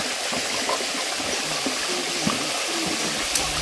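Small mountain stream running over granite rock, a steady even rush of water. A low rumble comes in near the end.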